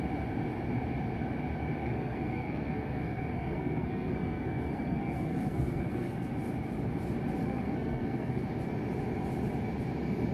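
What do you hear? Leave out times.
Stadler RABe 511 KISS double-deck electric multiple unit running steadily, heard from inside the passenger compartment: an even rolling rumble from the wheels and running gear, with a faint steady whine above it.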